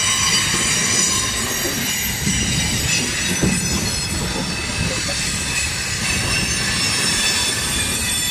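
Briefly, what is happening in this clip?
Freight cars of a CN train rolling past, their steel wheels squealing on the rails in several high-pitched tones over a steady rumble and clatter of wheels on track.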